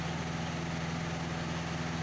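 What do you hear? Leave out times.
Diesel engine of a Schwing Stetter SLM 2200 self-loading concrete mixer running steadily at a constant speed, a low, even hum that never changes.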